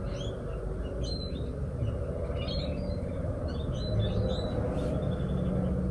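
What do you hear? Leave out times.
Birds chirping in short, scattered calls over a steady low background hum.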